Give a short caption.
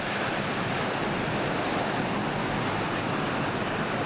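Large ocean waves breaking, a steady rush of surf and white water.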